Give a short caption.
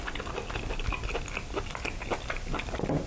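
Close-miked eating: jjajang ramen noodles and beef slurped and chewed wetly, with several longer slurping bursts. A wooden spoon clacks and scrapes against ceramic bowls while more is served.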